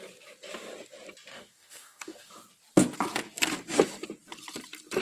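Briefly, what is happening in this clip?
Rummaging noises as household objects and a stuffed toy are handled and shifted about: irregular rustling and light knocks.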